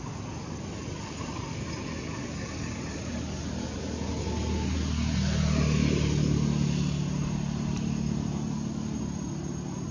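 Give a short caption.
Motor vehicle engines running nearby with a steady low hum.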